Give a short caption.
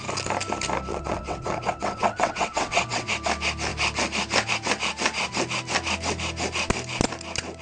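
Bow drill in use.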